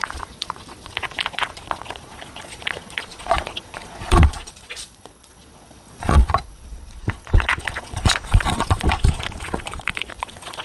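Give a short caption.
A dog chewing and crunching diced squid, beef and kibble, with many small clicks of teeth and food against a plastic tray.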